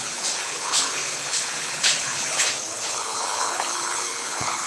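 Two small toothbrush vibrator motors running fast with a buzzy whine, overdriven by two 9-volt batteries well above their 1.5–3 volt rating, as the mouse-bodied robot skitters over a wooden floor. A few sharp clicks and knocks break in along the way.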